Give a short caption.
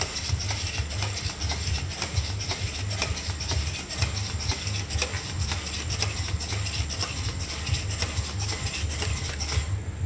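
Stanford Pupper quadruped robot walking on a hard floor: its servo motors whir and buzz while its feet tap in quick, continuous clicks.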